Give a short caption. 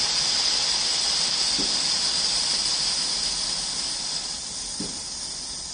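Hot aluminum ingot melting into a block of ice, the ice and meltwater hissing as they flash to steam. The hiss slowly fades, with a few faint cracks.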